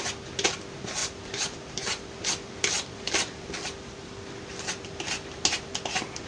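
Hand-held vegetable peeler scraping thin slices off a zucchini half in quick, even strokes, about two or three a second, pausing briefly about halfway through before starting again.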